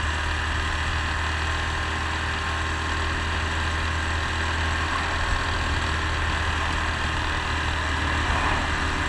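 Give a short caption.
Honda Super Cub C125's single-cylinder four-stroke engine running steadily while riding.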